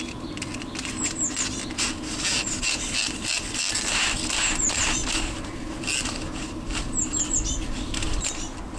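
Thin pulling wire rustling and scraping in irregular strokes as it is worked by hand into flexible underground wiring pipe. A small bird gives quick, high, downward chirps in short groups of about three, a few times.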